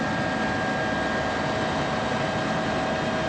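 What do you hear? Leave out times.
Bell 212 helicopter's twin turbine engines and rotor heard from inside the cabin: a loud, steady drone with several held high tones.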